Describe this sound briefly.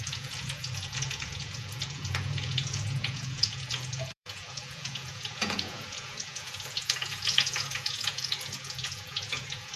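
Chicken and potato cutlets shallow-frying in oil in a steel pan: a steady sizzle thick with small pops and crackles.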